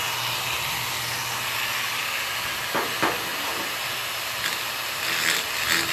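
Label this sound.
rotary tool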